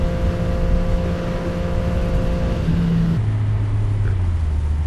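Yamaha FZ-09's three-cylinder engine running at a steady cruising note under way. A little over three seconds in, the note drops to a lower steady pitch.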